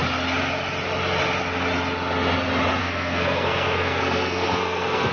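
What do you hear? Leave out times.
Massey Ferguson 385 tractor's four-cylinder diesel engine running hard and steady under heavy load as it pulls a fully loaded sugarcane trolley across soft ground.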